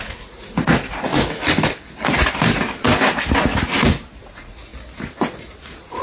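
Irregular light clicks and scratches from cats and kittens scrambling over cardboard boxes, stopping about three and a half seconds in. A short, faint kitten mew follows about two seconds later.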